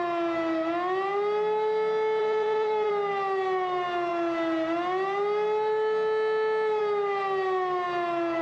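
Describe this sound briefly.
E57 electric rotor siren sounding the wailing public-warning signal.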